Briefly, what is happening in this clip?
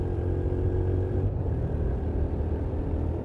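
Honda NC750X's 745 cc parallel-twin engine and exhaust running under way at road speed, a steady engine note over low rumble.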